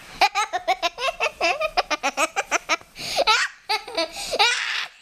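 Young girl laughing hard as she is tickled, in quick repeated bursts of giggling broken by two breathy gasps, one around the middle and one near the end.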